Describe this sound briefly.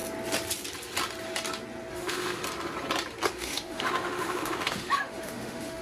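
Upright vacuum cleaner running steadily on carpet, its motor holding a constant whine.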